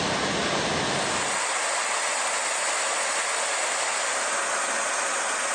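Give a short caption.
Steady rushing noise of a jet aircraft in flight heard from on board: airflow and engine noise with no distinct tone.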